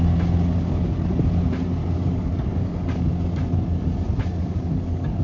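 Kubota combine harvester running steadily as it cuts and threshes rice: a continuous low engine hum, with faint clicks now and then.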